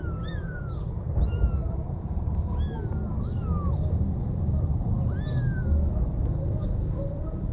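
Young kittens meowing: short, high-pitched mews, each rising then falling, one or two a second, from more than one kitten. A steady low rumble runs underneath.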